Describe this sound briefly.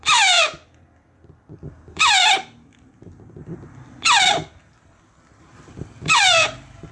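African grey parrot chick giving food-begging calls while being hand-fed.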